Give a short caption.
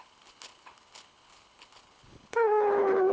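A series of drawn-out, wordless vocal cries, most sliding down in pitch.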